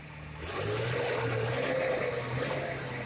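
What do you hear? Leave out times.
Minibus engine running under load as the bus crawls over a rough dirt road.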